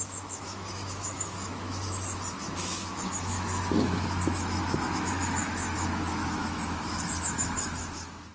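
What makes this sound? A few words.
beetle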